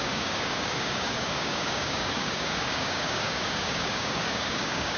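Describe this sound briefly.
Kepler Cascades on the Firehole River: a waterfall's steady rush of tumbling water.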